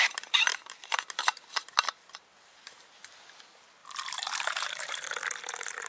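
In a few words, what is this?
pouring liquid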